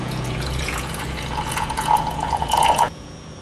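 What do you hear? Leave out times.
Handheld battery milk frother whisking milk in a frothing pitcher.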